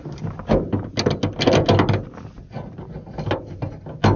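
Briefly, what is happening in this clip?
Socket ratchet clicking in quick runs as a seat belt anchor bolt is driven into its mounting bracket.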